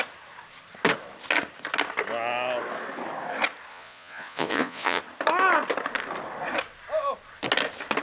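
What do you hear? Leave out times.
Skateboard on concrete: wheels rolling, broken by many sharp cracks of the board popping, landing and clattering on the ground.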